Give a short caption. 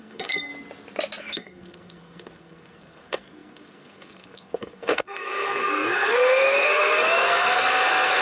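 Scattered clicks and knocks of ingredients going into a stainless steel mixing bowl.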